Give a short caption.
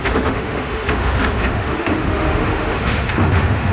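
Automated side-loader garbage truck's diesel engine running as it pulls along the curb, with air-brake hisses, clanks and the whine of its hydraulic arm.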